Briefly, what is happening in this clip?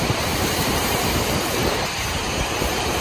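Steady rushing noise of river water, with wind buffeting the microphone.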